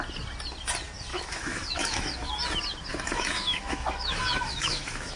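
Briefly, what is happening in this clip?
Chickens clucking, with many short high cheeps and small clicks throughout.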